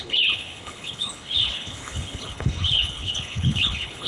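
Small birds chirping, a steady run of short high calls, with a few low thuds, one about two and a half seconds in and more a second later.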